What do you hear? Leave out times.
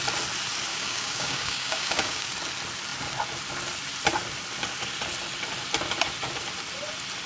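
Sliced zucchini rounds sizzling steadily as they fry in oil in an uncovered nonstick pan.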